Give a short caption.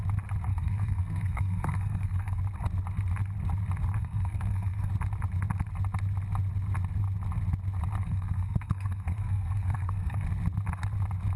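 Wind buffeting a helmet-mounted action camera's microphone during a mountain-bike descent of a rough dirt trail: a steady low rumble, with many small clicks and rattles from the tyres and bike over loose stones.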